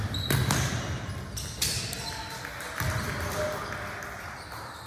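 Basketball bouncing on a gym court during play: a few irregular thuds, with voices in the hall in the background.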